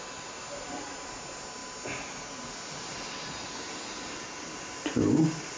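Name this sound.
room noise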